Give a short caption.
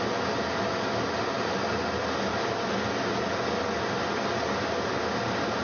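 Jet aircraft engine and airflow noise heard from inside the cockpit, running steadily with a faint constant whine, on the approach to landing.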